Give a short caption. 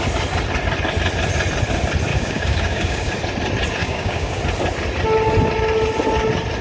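Horn of an ALCO diesel locomotive, sounded over the steady rumble and clatter of an express train running through without stopping.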